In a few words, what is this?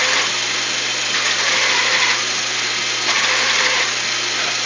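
electric motor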